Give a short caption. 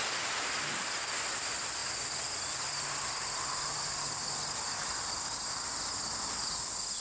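Evening meadow ambience: crickets or other insects trilling steadily.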